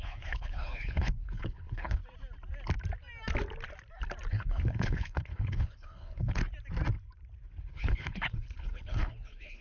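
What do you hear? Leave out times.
Seawater splashing and sloshing around an action camera held at the surface, with a heavy low rumble of water on the microphone. Voices shout excitedly at times.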